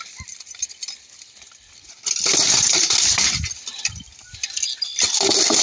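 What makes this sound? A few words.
armour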